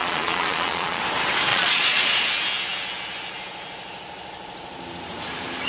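Rebar processing line running: a steady rumbling, rattling mechanical noise from the roller conveyors and machinery. It swells about one and a half seconds in, eases off through the middle and builds again, with one short sharp tick near the end.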